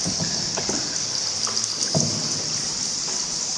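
Water splashing and trickling around a small boat moving through a cave river, with scattered short drips and knocks and a steady high hiss.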